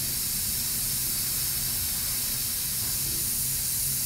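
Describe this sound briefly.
Airbrush spraying paint with a steady high hiss.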